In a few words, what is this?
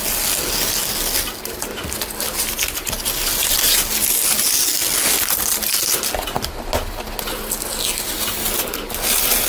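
masking tape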